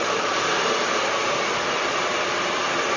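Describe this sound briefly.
Handheld hair dryer running steadily, blowing hair dry.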